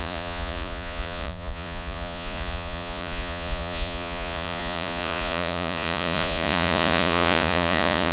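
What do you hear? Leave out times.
CSX freight train's cars rolling past steadily, wheels clacking over rail joints, with a steady squeal from the wheels.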